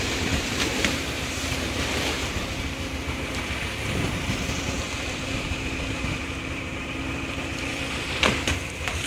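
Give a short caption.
Fishing boat's engine running steadily with a constant hum, broken by a few sharp knocks.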